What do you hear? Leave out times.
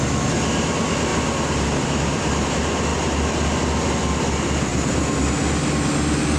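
Diesel locomotive running with its train, loud and steady.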